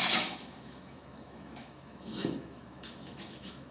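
A Honda CD front fork's metal inner tube sliding in its outer tube, with a short scraping rub at the start and a fainter, lower rub or knock about two and a half seconds in.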